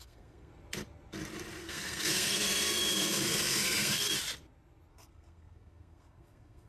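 Electric drill running for about three seconds. A single click comes about a second in, then the drill starts, gets louder and faster about a second later, and cuts off sharply.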